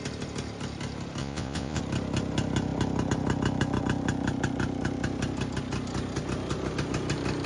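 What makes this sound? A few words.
motorcycle engine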